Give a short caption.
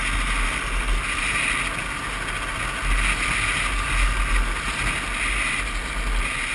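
Wind buffeting the microphone during a fast downhill drift trike run, over the steady hiss of hard plastic trike wheels rolling and sliding on asphalt, the hiss swelling in patches.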